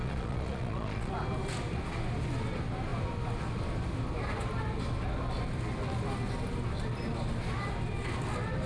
Zhongli Station, Taoyuan County - Station hall
in the Station hall, Zoom H4n+ Soundman OKM II